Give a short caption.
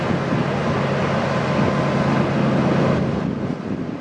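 GE AC4400CW diesel-electric locomotives hauling a heavy freight train, their engines running with a steady low hum over the rumble of the train on the rails, growing louder as they come closer.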